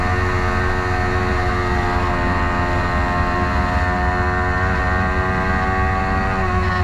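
Kawasaki Ninja 400 race bike's parallel-twin engine held at high revs under full throttle, its pitch climbing slowly as it pulls along a straight, with heavy wind rush on the onboard microphone.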